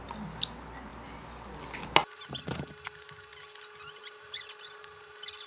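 Light clicks and taps of wooden chopsticks and a plate being handled, with one sharp click about two seconds in.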